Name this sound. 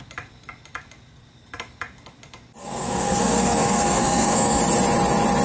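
airbrush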